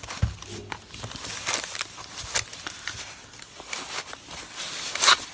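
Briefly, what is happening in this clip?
Cotton fabric dust bag rustling and brushing as hands open it and feel inside.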